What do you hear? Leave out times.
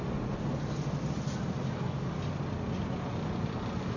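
Steady low hum of a grocery store's background noise, with faint voices in short snatches.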